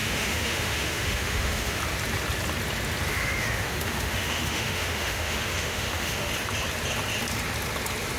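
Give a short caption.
Heavy rain pouring steadily onto waterlogged ground and leaves, a continuous hiss of water.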